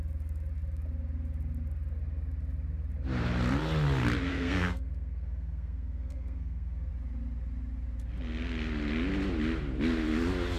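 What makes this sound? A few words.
dirt bike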